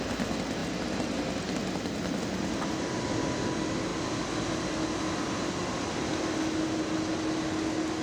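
Steady hum and hiss of a railway station platform beside a standing ICE train. A faint steady tone comes in about two and a half seconds in.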